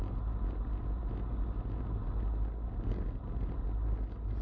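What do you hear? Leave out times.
Wind buffeting the microphone of a bike-mounted action camera on a road bike at about 45 km/h: a steady, loud low rumble with road noise mixed in.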